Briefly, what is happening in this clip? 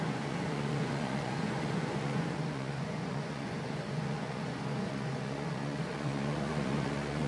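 Electric fan running steadily: an even whooshing rush with a low motor hum underneath.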